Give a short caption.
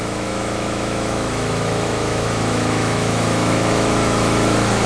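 A steady engine hum with several pitches, growing slowly louder.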